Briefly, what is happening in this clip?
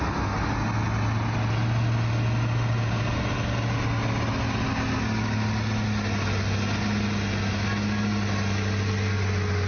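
Heavy diesel truck engine pulling a train of loaded sugarcane trailers: a loud, steady low drone under load.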